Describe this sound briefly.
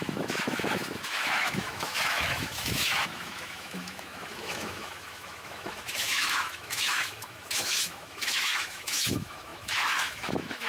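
A straw broom sweeping water across a wet concrete floor in repeated swishing strokes, over water running from a hose.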